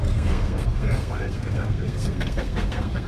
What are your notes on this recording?
Lisbon, old town near Castelo San Jorge, on tram Elétrico 28E (Sony PCM D50, DPA4060)